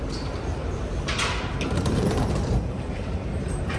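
Elevator car doors sliding. A short hiss comes about one and a half seconds in, and a sharp knock comes near the end, over the steady low rumble of a busy terminal hall.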